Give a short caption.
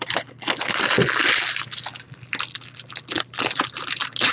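Foil wrappers of Panini Playoff football trading-card packs being torn open and crinkled by hand, in many irregular bursts of ripping and crackling.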